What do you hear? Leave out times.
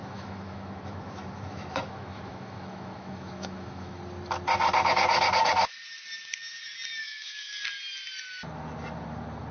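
An engine valve being lapped into its seat in the 292's cast-iron cylinder head. The lapping stick is worked back and forth so the grinding compound rasps between valve and seat.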